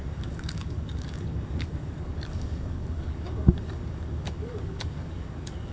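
Biting into and cracking the shell of a cooked mantis shrimp: scattered small crunches and clicks, with a single sharp low thump about three and a half seconds in, over a steady low rumble.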